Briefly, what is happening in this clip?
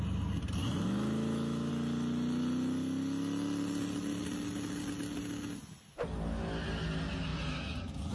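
V8-swapped Mazda Miata drag car launching and accelerating hard, its engine pitch climbing and dropping back through the gear changes.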